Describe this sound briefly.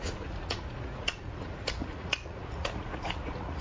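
Close-up biting and chewing of cooked pork belly, picked up by a clip-on microphone: repeated moist bites and crackly chews, over a steady low hum.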